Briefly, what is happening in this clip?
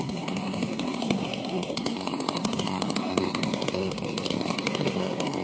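Chainsaw cutting into the trunk of an ash tree.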